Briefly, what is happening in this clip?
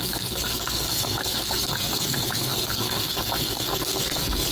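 Chicken leg quarters boiling hard in a stainless steel pot of marinade: steady bubbling hiss with many small pops.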